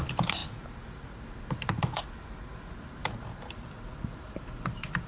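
Light, sharp clicks and taps at a computer, coming in small groups: a few near the start, another group about one and a half seconds in, a single click in the middle, and a quick run near the end.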